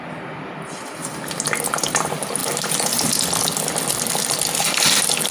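Maggi-noodle-coated potato cutlets deep-frying in hot oil: a dense sizzle full of small crackles that starts about half a second in as they go into the oil, and grows louder.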